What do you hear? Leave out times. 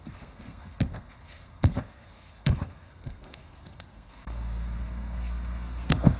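Irregular thuds of a gymnast landing and rebounding on an inflatable air track while tumbling.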